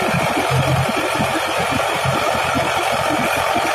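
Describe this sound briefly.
Mahindra 575 DI tractor's diesel engine running steadily while its rotavator churns the flooded mud of a paddy field, with an even wash of noise over the low engine hum.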